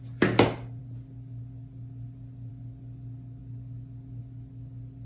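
Steady low electrical hum, with one brief double clatter about half a second in.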